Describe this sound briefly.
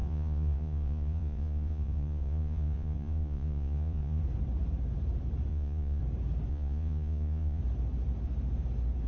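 Cab interior of a 2007 Scania R480 truck cruising at steady speed: the straight-six diesel engine and tyre-on-road noise make an unbroken low drone.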